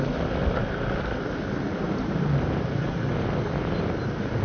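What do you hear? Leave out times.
Street traffic noise.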